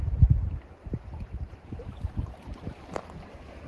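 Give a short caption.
Wind buffeting the microphone in low gusts over the gentle wash of sea water against shore rocks, with a few faint clicks.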